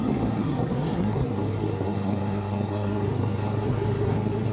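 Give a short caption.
GPX motorcycle engine running steadily under way at an even throttle, its low engine note holding through the ride.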